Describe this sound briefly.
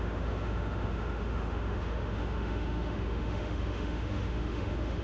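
IMT 558 tractor's diesel engine running steadily.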